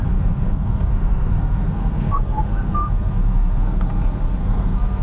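Steady low rumble of a car driving slowly on a wet road, heard inside the cabin: engine and tyre noise. A few short high chirps sound over it.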